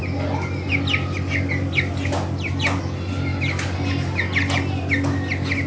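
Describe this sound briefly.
A group of young chickens peeping.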